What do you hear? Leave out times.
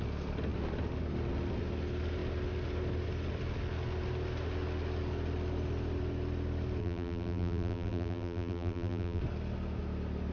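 TVS Jupiter scooter engine running steadily while riding, mixed with a constant rush of wind and road noise.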